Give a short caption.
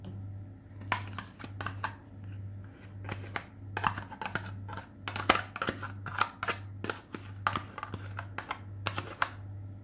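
Wooden spoon stirring thick caramel sauce in a stainless steel saucepan, scraping and knocking against the pan's sides and bottom. It is stirred fast because the caramel catches and sets.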